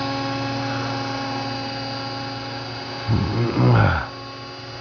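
Scale RC model helicopter running, a steady whine of motor and rotor drive with several fixed tones. About three seconds in, a short louder sound with sliding pitch briefly rises over it.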